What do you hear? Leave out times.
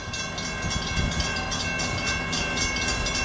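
Diesel-hauled Metrolink commuter train approaching, its engine and wheels growing steadily louder.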